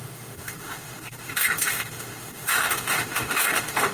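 A foil trading-card pack wrapper crinkling as it is torn open by hand, in a short burst about one and a half seconds in, then a longer, louder run of crinkling near the end.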